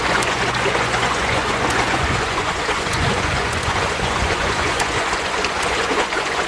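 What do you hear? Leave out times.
Shallow creek water running steadily over rocks and gravel.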